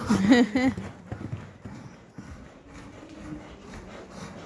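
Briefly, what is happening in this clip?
Hoofbeats of a thoroughbred horse cantering on the dirt footing of an indoor arena, a steady run of hoof strikes that grows louder and softer as the horse passes.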